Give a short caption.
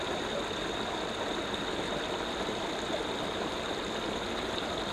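A forest stream running steadily, a continuous rush and gurgle of water, with a faint steady high-pitched tone over it.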